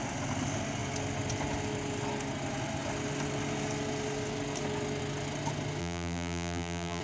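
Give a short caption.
Ponsse Wisent forwarder's diesel engine running steadily as the loaded machine drives on its bogie tracks.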